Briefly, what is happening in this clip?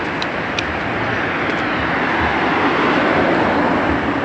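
Road traffic passing.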